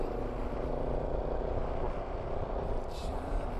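Kawasaki Versys motorcycle engine running at a steady cruising speed, its steady note under a low wind rumble on the onboard microphone.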